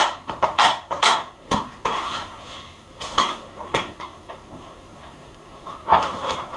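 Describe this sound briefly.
Polythene sheeting being handled and pulled taut over a timber dome panel.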